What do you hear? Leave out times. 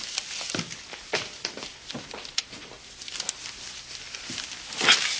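A broadsheet newspaper rustling as it is handled and its pages are shifted, with light knocks that may be footsteps.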